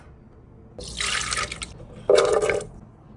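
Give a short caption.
Liquid being poured into a slow cooker crock.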